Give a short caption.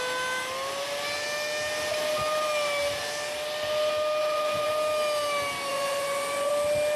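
An electric power tool spins up and runs with a steady whine against wood. Its pitch sags and recovers as it takes and sheds load, over a rasping cutting noise.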